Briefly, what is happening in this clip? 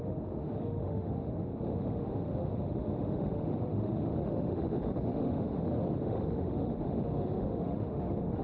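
Steady wind noise rushing over the microphone of a Honda CB400 Super Bold'or motorcycle under way on the road.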